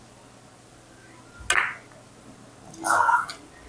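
Carom billiards shot: one sharp click about two seconds in as the cue tip strikes the cue ball, in an otherwise quiet room.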